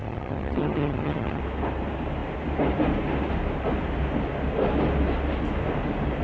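Train running on rails: a steady low rumble with double clacks of the wheels over rail joints about every two seconds.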